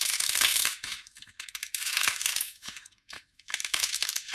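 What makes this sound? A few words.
clay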